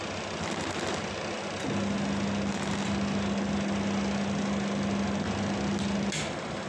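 Realme TechLife 7 kg semi-automatic washing machine running, its motor humming steadily from about one and a half seconds in until it cuts off about a second and a half before the end, with a few light clicks near the end.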